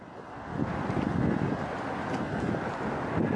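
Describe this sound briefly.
Wind buffeting the camera microphone.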